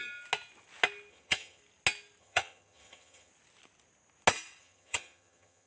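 A machete blade striking the top of a wooden fence stake to pound it into the ground. It makes sharp clanks with a brief metallic ring: six blows about half a second apart, then after a pause two more.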